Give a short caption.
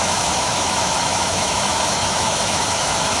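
Turbocharger-based homemade turbojet running with a loud rush and a high turbine whine.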